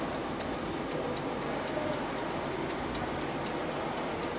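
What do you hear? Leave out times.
Conventional metal lathe starting up.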